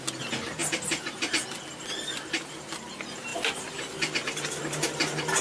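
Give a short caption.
Hands pressing and smoothing tape along the edge of a wooden picture frame: small scratches and clicks.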